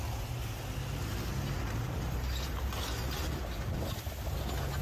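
Jeep Wrangler's engine running with a steady low rumble as it slides down a slippery snow-covered slope, the brakes unable to hold it.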